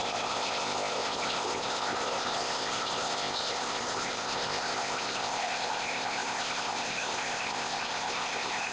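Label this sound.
stream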